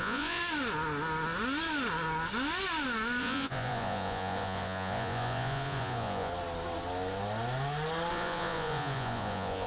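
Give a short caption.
Petrol chainsaw cutting through a fallen tree, its pitch rising again and again as the engine revs and dropping as the chain bites into the wood.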